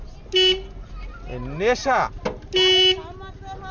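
Two short toots of an e-rickshaw's electric horn, each one flat, unwavering note. The first is brief, about half a second in, and the second is a little longer, near three seconds. Under them is a low rumble of the ride.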